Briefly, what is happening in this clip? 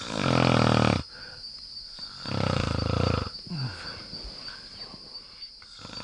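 A person snoring loudly from close by.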